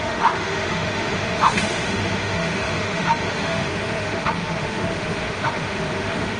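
Fiber laser marking machine with a rotary chuck running with a steady hum while it marks the inside of a metal ring, with short chirps about once a second.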